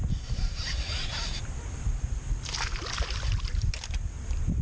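A hooked bass splashing at the surface beside a small fishing boat: two bursts of hissing splashes, the first just after the start and the second about halfway through, over a gusty rumble of wind on the microphone. A few sharp clicks come near the end.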